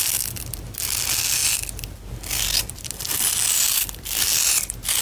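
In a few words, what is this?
scissors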